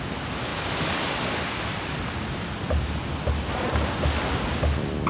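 Ocean surf washing and breaking, with wind on the microphone. About two and a half seconds in, a low, regular thumping beat joins in.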